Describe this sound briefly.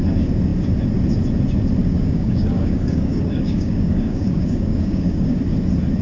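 Steady low rumble inside a streetcar, heard from the passenger cabin, with faint scattered ticks and rattles over it.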